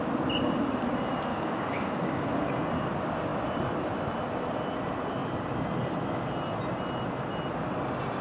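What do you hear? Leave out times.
NS Sprinter Lighttrain electric multiple unit rolling slowly along the platform, a steady running noise with a faint steady whine.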